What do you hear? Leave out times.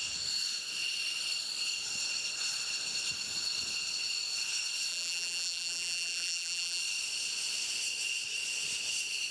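F-15E Strike Eagle's twin turbofan engines whining steadily over a hiss.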